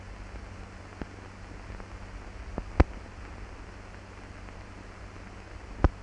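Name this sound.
film noise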